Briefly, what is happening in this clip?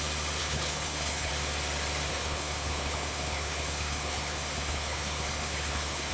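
Large log bandsaw mill running steadily and sawing a big log.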